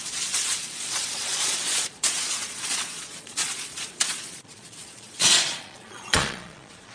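Aluminium foil being crinkled and smoothed by hand, a dense crackling rustle, then two louder sharp crackles about five and a half and six and a half seconds in, the second with a low thump, as the foil is pressed down over a pot.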